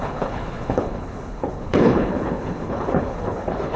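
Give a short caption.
Consumer fireworks set off by nearby houses: a continuous, dense run of overlapping bangs and crackles.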